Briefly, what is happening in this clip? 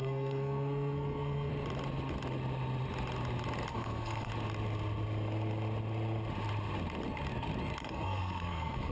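BMW K1300R inline-four engine running under way, heard from the rider's position, with steady wind noise.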